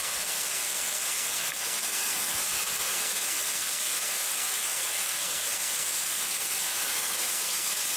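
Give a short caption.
Mariner HT-47G rain gun sprinkler shooting a high-pressure water jet and spray, a steady hiss that swells louder and fades back several times.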